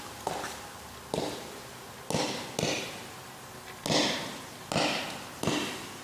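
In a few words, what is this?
firework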